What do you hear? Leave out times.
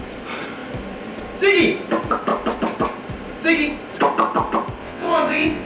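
A man's wordless vocal sounds, short calls with rapid rattling clicks, coaxing a young crocodile toward him.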